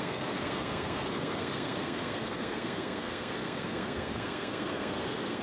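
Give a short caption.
Sea surf: waves breaking and washing in over shoreline rocks.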